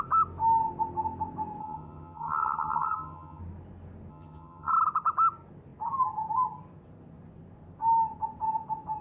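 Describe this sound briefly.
Zebra dove (perkutut) singing.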